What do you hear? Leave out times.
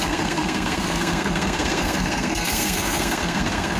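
Mitsubishi Canter dump truck's diesel engine idling steadily.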